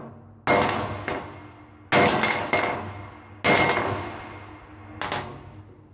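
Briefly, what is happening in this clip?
Ball peen hammer striking a metal test plate coated with tank lining in an impact test.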